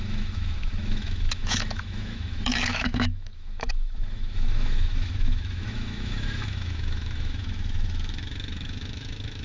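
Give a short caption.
ATV engine running at low speed over a rough, muddy trail.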